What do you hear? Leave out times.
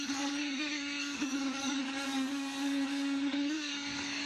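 Concrete poker vibrator running in fresh concrete: a loud, steady mechanical hum with one strong pitch, wavering slightly now and then.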